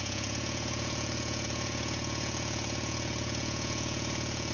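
Air-cooled Honda motorcycle engine idling steadily with an even, fast beat, just after being jump-started through jumper cables on its starter solenoid.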